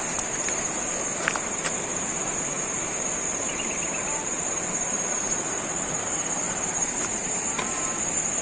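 Insects in the grass making a steady, high-pitched, unbroken drone, over a soft background hiss.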